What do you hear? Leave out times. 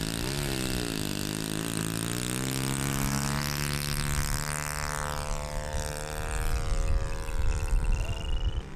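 Small radio-controlled model airplane engines running steadily and flying past, their pitch dipping and rising again as a plane passes.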